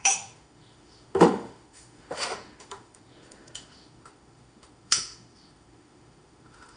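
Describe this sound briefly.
Wine glasses set down on a coffee table.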